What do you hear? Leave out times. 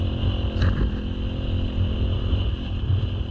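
Dirt bike engine running under load on a rough dirt track, its revs climbing and dropping several times with the throttle. A few sharp knocks and clatters break in.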